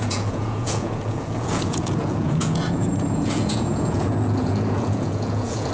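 Cabin noise of a city bus moving slowly: a steady low engine drone with sharp rattles and clicks from the interior, heard from inside the bus.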